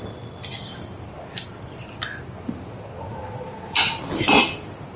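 A steel spoon scraping cooked rice out of a pressure cooker and stirring it in a stainless steel pan: a few light scrapes, then two sharp, ringing metal clinks about four seconds in.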